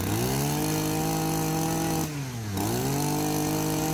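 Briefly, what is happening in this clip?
Small handheld brush cutter engine revving up from idle and held at a steady high speed.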